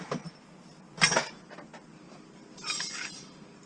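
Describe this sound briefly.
A thin metal wire stand with caster wheels and a white plastic appliance housing being handled and pulled apart on pavement.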